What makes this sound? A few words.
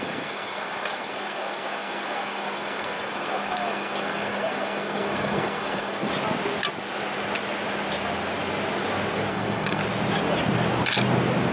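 street ambience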